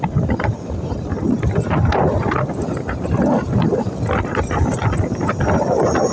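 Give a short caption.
Wind buffeting a phone's microphone outdoors in irregular gusts.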